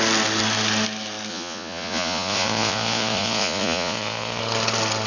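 Electric lawn mower motor and blade on a homemade remote-control robot mower running at full speed as it drives over and cuts the grass: a steady hum with overtones over a rushing noise, and a sharp click about a second in.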